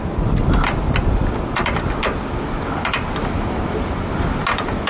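Irregular sharp metal clicks and taps of a hand wrench working on the oil drain fitting under a riding mower's engine, a dozen or so spread out, the two loudest near the end.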